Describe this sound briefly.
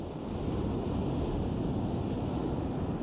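Heavy storm surf breaking, with wind rushing over the microphone.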